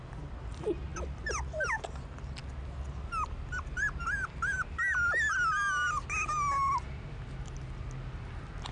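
Young puppies whimpering: a few short cries about half a second in, then a run of short high squeaks at about two a second, ending in a longer falling whine around five and a half to six and a half seconds in.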